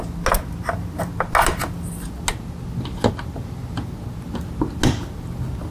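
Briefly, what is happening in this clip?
Plastic push-pin retainers being pried up with a screwdriver and popped out of a Ford F-150's plastic radiator shroud.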